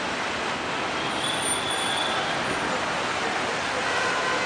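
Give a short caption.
Two diesel locomotives in multiple, a WDP4 leading, hauling a passenger train at slow speed: a steady mix of engine and wheels on rail.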